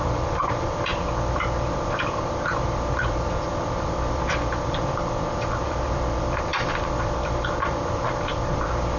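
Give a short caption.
Scattered small clicks and lip smacks of someone eating boiled chicken with his fingers, picking the meat off the bone, irregularly spaced, over a steady low hum.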